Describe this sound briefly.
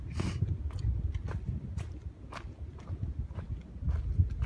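Footsteps crunching and crackling through dry fallen leaves on a forest trail, an irregular run of sharp crunches.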